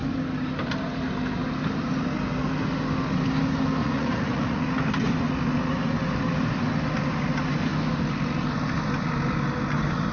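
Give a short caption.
JCB backhoe loader's diesel engine running steadily as the machine drives and turns, with a few sharp clanks scattered through.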